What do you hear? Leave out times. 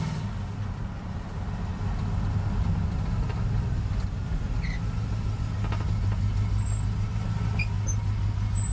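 A 1956 Dodge pickup's 350 crate V8, rated 330 hp, heard from inside the cab while driving. The engine note climbs as it accelerates.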